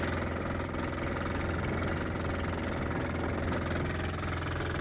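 Bangka boat engine running steadily at speed, a loud unbroken drone with a strong low hum.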